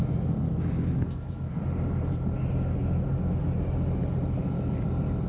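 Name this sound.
jet ski engine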